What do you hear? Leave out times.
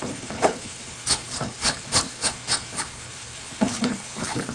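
Black plastic control panel cover being fitted onto a snowblower's control panel by hand: scattered rubs and taps of plastic.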